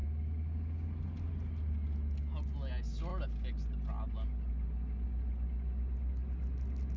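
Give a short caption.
Steady low engine and road drone inside the cab of a moving truck.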